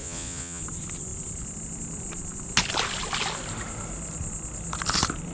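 Steady high-pitched insect chorus, crickets, with two brief louder noises, one about three seconds in and one near the end.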